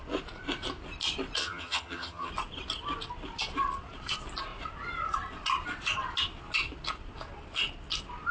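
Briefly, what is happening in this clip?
Wet clicks and smacks of chewing and of fingers working rice and chicken curry on a plate. A few short, wavering animal calls come several times in between.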